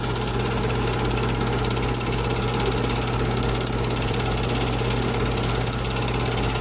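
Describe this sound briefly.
Film projector running steadily: a constant mechanical whir with a fast, even clatter of the film advancing, over a low steady hum.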